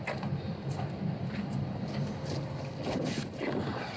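Cardboard box rustling and scraping as it is lifted out of a pickup truck's bed, loudest near the end, over a steady low rumble.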